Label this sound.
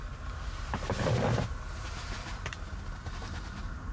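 glove compartment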